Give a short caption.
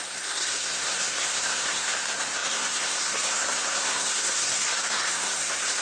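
Chicken with peppers and onions sizzling in a nonstick frying pan while being stirred with a wooden spatula, the spatula knocking against the pan a few times.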